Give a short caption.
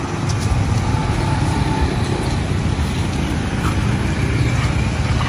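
Road traffic: a steady low vehicle rumble.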